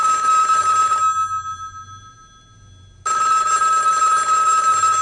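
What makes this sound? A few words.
telephone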